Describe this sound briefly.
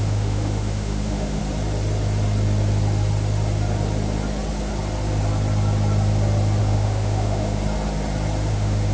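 Low steady hum and faint hiss of an old live Quran recitation recording, heard in a pause between the reciter's verses.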